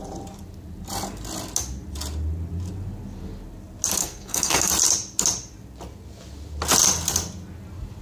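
Silver Reed SK328 knitting machine carriage moving over the needle bed, its cams and pattern drum clattering across the needle butts in several rattling bursts, the loudest a little past halfway. This is the side that runs correctly, without jamming.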